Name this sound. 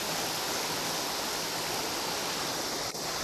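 creek water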